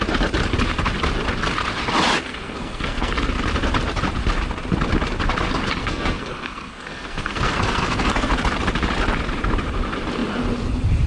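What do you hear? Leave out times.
Mountain bike descending a loose-gravel trail at speed: tyres crunching over stones, the bike knocking and rattling over bumps, and wind rumbling on the camera microphone.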